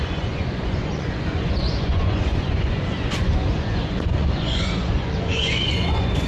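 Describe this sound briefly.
Wind buffeting the microphone as a steady low rumble.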